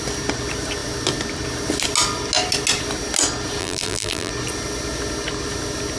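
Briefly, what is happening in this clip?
Scattered light clicks and taps, some in quick clusters, as a cat paws at and grabs a wooden conductor's baton.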